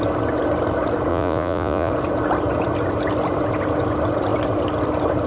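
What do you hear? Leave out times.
Sharper Image Spahaven foot bath's bubble massage running: a steady motor hum under continuous bubbling water.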